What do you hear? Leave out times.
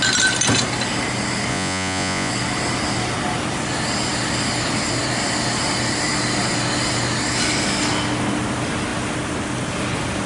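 Steady hiss and hum of a glassworking shop, its gas torches and machinery running, with a few sharp glass clinks.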